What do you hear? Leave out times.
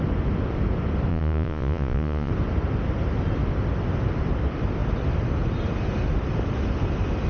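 Steady road and wind noise of a car driving in city traffic, mostly a low rumble.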